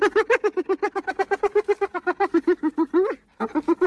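Spotted hyena giggling: a fast run of short pitched notes, about nine a second. Near the end one note rises, there is a brief break, and then the notes resume.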